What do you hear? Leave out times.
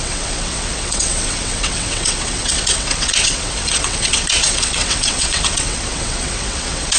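Computer keyboard typing: a few scattered key clicks.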